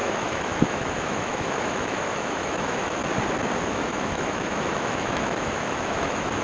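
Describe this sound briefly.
Steady rush of ocean surf on a beach.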